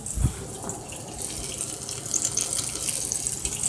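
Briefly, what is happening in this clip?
Fish searing in a frying pan.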